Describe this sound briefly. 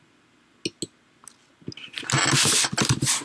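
Computer mouse or trackpad clicks, two quick pairs.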